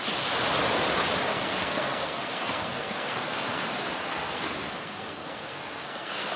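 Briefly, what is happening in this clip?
Ocean surf: waves washing in.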